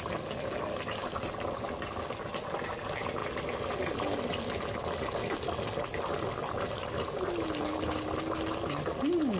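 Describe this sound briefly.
A large stainless steel pot of vegetable stew boiling on the stove: a steady bubbling with many small pops.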